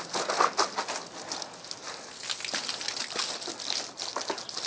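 Water from a garden hose spraying onto a stack of plastic Milwaukee PACKOUT toolboxes: an uneven spattering hiss, like a heavy downpour.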